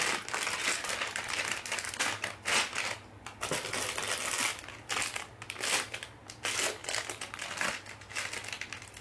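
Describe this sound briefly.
Clear plastic bags of small white LEGO bricks crinkling as they are handled and shaken, the plastic bricks inside clattering and clicking against one another.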